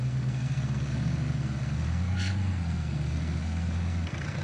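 Off-road 4x4's engine running steadily at low revs as it crawls over rough ground, its note dropping a little about two seconds in. A brief high chirp sounds just after the drop.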